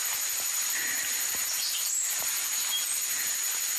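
Outdoor ambience of insects and birds: a steady high insect buzz throughout, with a few short high chirps that drop in pitch near the middle.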